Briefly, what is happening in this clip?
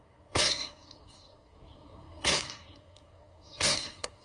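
Airsoft Glock 18C pistol firing about a dozen single shots at uneven intervals.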